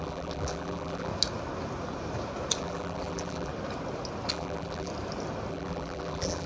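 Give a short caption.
Wet eating sounds of panta bhat, rice soaked in water, eaten by hand: squelching as the hand works the watery rice, and half a dozen sharp wet smacks and clicks of eating over a steady hiss.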